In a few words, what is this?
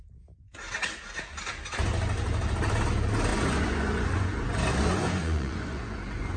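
UTV engine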